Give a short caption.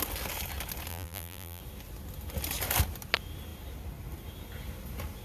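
Packaging crinkling in two bursts.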